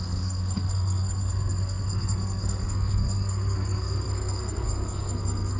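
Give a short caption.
Crickets chirping steadily over a low hum.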